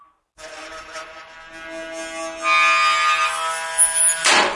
Recording of squeaky metal, lattice gates. The phonogram is processed after recording. Mainly, removing background noise.
Enjoy it. Please, share links to your work where
this sound was used.
Note: audio quality is always better when downloaded.